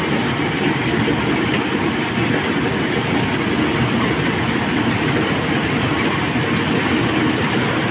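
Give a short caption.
Zoomlion tracked combine harvester running steadily while harvesting a paddy crop, a continuous loud machine noise.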